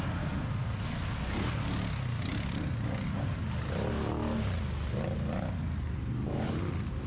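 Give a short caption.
ATV engines running steadily on a muddy trail, with other quads revving past.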